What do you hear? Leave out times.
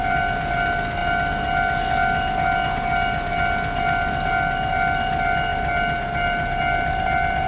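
Level-crossing warning bell ringing steadily.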